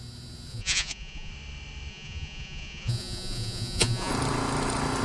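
Film projector starting up: a few sharp mechanical clicks, then a steady running noise with a low hum that grows louder, widening about two and a half seconds in.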